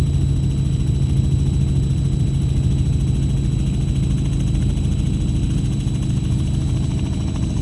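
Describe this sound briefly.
Aircraft cabin noise: a steady low engine drone.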